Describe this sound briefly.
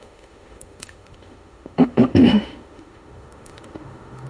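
Close-miked chewing and small mouth sounds of a person eating balut, with scattered sharp clicks from fingers and a spoon as the duck embryo is picked apart.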